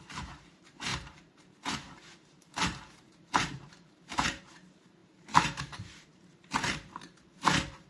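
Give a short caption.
Kitchen knife chopping fresh sage leaves on a wooden cutting board.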